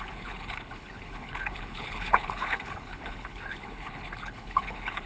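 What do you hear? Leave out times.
Water splashing and lapping around a sea kayak as it is paddled through choppy water.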